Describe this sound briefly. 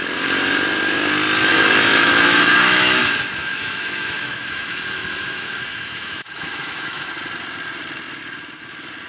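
Dirt bike engine heard from the bike itself on the move, the rider opening and closing the throttle several times.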